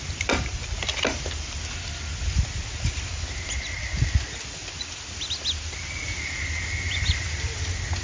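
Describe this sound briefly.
Young ducks eating from a ceramic plate.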